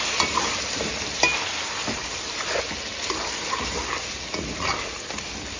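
Chicken pieces and spices frying in hot oil in a metal pot, sizzling steadily while a metal spoon stirs them, with scattered scrapes and clicks of the spoon against the pot. This is the stage where the spiced chicken is stirred until the oil separates.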